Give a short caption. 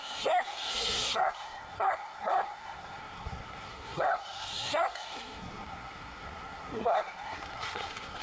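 Miniature long-haired dachshund barking repeatedly: about twenty short, sharp barks in uneven bursts.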